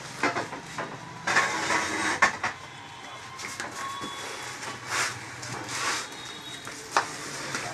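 Large plastic-wrapped cardboard carton being handled and tipped over: irregular rustling and scraping with a few sharp knocks, over a low steady hum.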